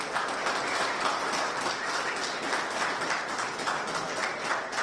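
Audience applauding: many people clapping at once, a dense, steady clatter.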